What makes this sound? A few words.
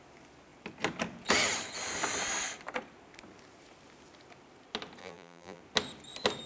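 power drill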